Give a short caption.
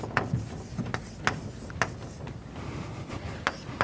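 Chalk writing on a blackboard: irregular sharp taps and short scratches as letters are written.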